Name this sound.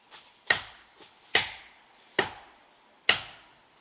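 wood chopping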